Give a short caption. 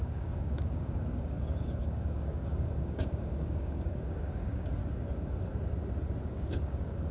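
Car in a parking lot.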